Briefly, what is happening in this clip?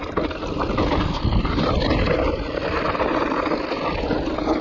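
Mountain-bike riding noise: wind buffeting the microphone and tyres rattling over a rough trail.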